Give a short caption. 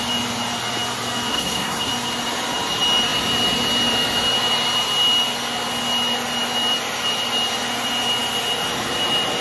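Electric blower running steadily, a rush of air with a steady high-pitched whine, blowing dust off a concrete floor.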